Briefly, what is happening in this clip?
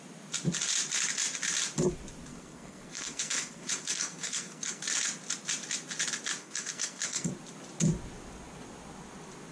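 Rapid clicking of a Thunderclap v3 M magnetic 3x3 speedcube being turned. The clicks come in fast flurries with short pauses between them, and there are a few low thumps.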